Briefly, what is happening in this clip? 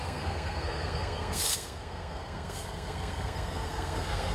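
Norfolk Southern diesel-electric locomotives passing slowly, their engines a loud low drone, with thin high-pitched wheel squeal slowly rising and falling above it. In the last part the drone eases and wheels click sharply over rail joints.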